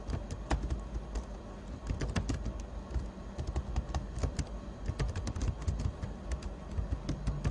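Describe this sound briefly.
Computer keyboard being typed on: a quick, irregular run of key clicks, with a low steady hum underneath.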